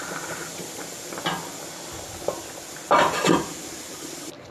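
Stainless steel lid being set on a stainless steel pot: two quick metal clanks about three seconds in, after a few lighter taps.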